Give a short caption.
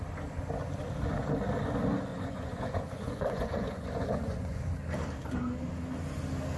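Cat 330 NG excavator's diesel engine running steadily under hydraulic load as the boom lifts and the wide cleaning bucket curls.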